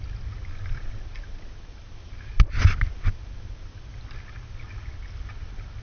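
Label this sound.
kayak paddling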